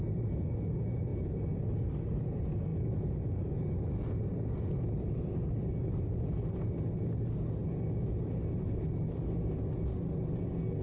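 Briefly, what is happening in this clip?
Inside the cabin of an Embraer E190 on its takeoff roll: the General Electric CF34-10E turbofans at full takeoff power and the airliner rolling down the runway make a loud, steady, deep noise, with a faint steady whine above it.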